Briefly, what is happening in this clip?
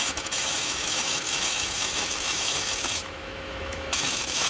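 Protech 250 MIG welder arc crackling and spattering in gasless (flux-core) mode, in several runs broken by about five short pauses where the trigger is let off. The welding current is set a bit high, as the welder judges it afterwards.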